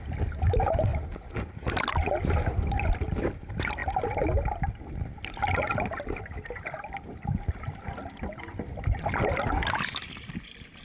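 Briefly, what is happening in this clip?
Muffled water sloshing and gurgling over an action camera held underwater by a swimming snorkeler, with irregular surges, bubbling and a few sharp knocks.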